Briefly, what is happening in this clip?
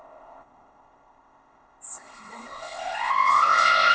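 iPower iF1606-4100KV brushless motor on a thrust stand spinning a propeller up to full throttle.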